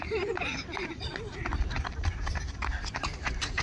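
Footsteps of children running on a sandy dirt trail: an uneven series of short, sharp steps, with faint voices in the background.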